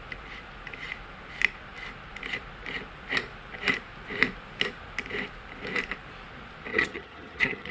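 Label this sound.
bicycle freewheel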